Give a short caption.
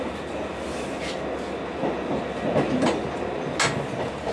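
Dm7 'Lättähattu' diesel railcar running, heard on board.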